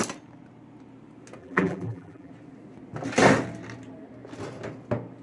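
Hands rummaging inside an opened sheet-metal computer case, likely going after its power switch. There are a few sharp knocks and clatters, with a longer scraping rattle about three seconds in.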